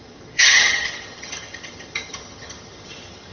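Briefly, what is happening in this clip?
Metal clicks and clinks from a gilded monstrance being opened and its lunette holding the host lifted out.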